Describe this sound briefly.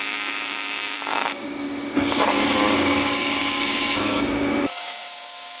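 Stretches of AC TIG welding on aluminium, the arc giving a steady buzzing hum, alternating with a die grinder spinning a sanding drum. The stretches start and stop abruptly several times.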